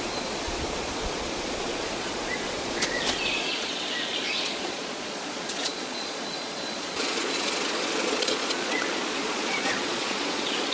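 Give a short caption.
Steady outdoor hiss like running water in the jungle, with a few sharp knocks and clicks as bamboo is handled and split with a knife, and faint high chirps now and then.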